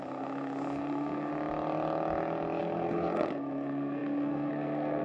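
A car engine under acceleration as a car drives off, its note climbing slowly, then dropping back once about three and a half seconds in at an upshift before climbing again.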